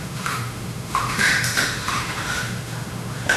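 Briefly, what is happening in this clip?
Crinkly plastic lollipop wrappers crackling in irregular sharp bursts as wrapped lollipops are sucked and turned in the mouth.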